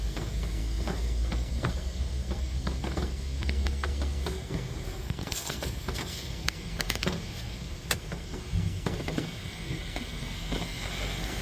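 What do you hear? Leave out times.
Automatic car wash heard from inside the car's cabin: water drops and spray pattering and ticking on the windshield over a low machinery hum.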